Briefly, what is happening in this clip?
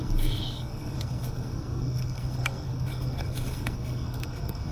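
Plastic electrical plug being worked onto a car's evap purge valve.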